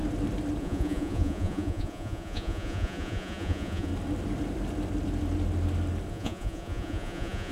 Poznan, Mateckiego street, kitchen - dishwasher
dishwasher doing its cycles. At the end of every 'beat' the machine makes a low frequency thump. The recorder mics were not able to pick it up but when you are in the room it really puts pressure on your ears. (sony d50)